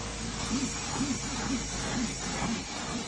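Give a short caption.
Vacuum cleaner running steadily with a thin motor whine, its hose nozzle sucking dirt off a car's rubber floor mat.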